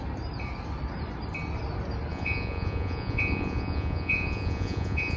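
A short, high, chime-like note repeating about once a second, with bird chirps over a steady low rumble.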